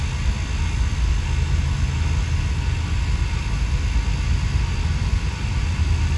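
Low, steady rumble of distant traffic and an approaching diesel freight train.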